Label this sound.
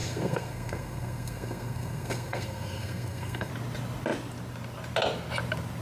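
oil pump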